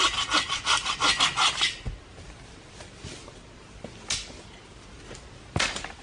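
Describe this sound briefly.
Hand saw cutting through a dead wooden pole for firewood with quick, even back-and-forth strokes in several runs.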